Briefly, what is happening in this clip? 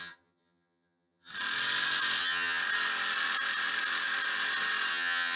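Miniature three-cylinder steam engine running fast with a steady high whir and hiss.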